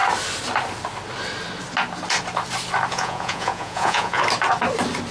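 Scattered clicks, taps and rattles of hard plastic as a vacuum cleaner's switch and wiring are pushed and tucked into its plastic handle housing, with a sharper click just after the start and another about one and a half seconds in.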